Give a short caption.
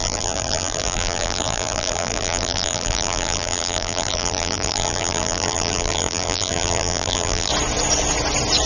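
Outdoor yard ambience.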